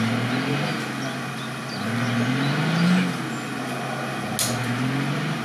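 An off-road 4x4's engine revving in three rising surges, each climbing in pitch and then dropping back. There is a single sharp click in the middle.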